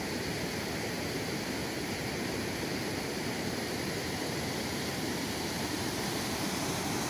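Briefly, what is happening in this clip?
Waterfall and river rapids rushing steadily.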